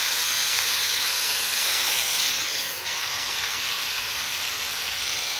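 Kimchi frying in hot pork-belly fat on a round griddle: a steady sizzle that drops slightly in level about three seconds in.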